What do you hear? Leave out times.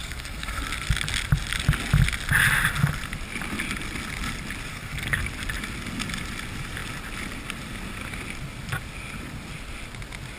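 Dog sled running over packed snow: a steady hiss of the sled and wind on the microphone, broken by several sharp knocks.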